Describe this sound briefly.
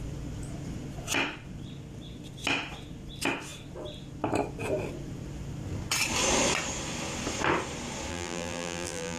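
Knife knocking sharply on a wooden chopping board as a tomato is sliced, in separate strokes with a few clustered ones.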